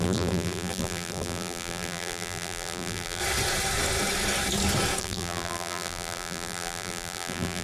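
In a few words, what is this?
tap water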